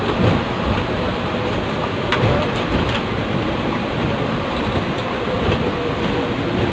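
Steady rumble of a moving long-distance coach heard from inside the cabin: engine and road noise with occasional knocks and a sharp click about two seconds in.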